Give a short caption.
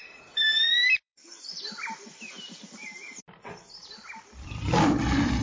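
A run of different animal calls one after another: a quick series of short chirps.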